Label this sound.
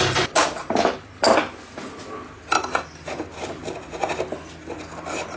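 mallet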